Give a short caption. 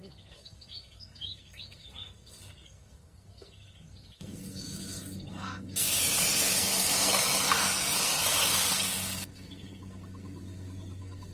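Birds chirping again and again.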